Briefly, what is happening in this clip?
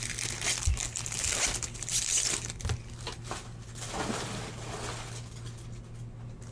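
Foil trading-card pack wrappers being torn open and crinkled in irregular bursts, with cards handled between them.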